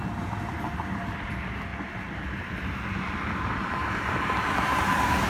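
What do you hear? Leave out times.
Union Pacific coal hopper cars rolling past in a steady rumble of wheels on rail, with a few sharp clicks. A thin steel wheel squeal drifts slowly down in pitch and fades in and out several times.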